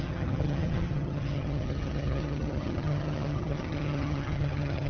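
Propeller piston engines of vintage early-aviation aircraft flying overhead. The sound is a steady rumble that is loudest about a second in.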